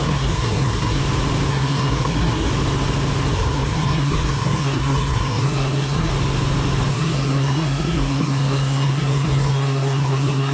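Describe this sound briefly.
Helicopter engine and rotor running steadily, a loud constant drone with a strong low hum.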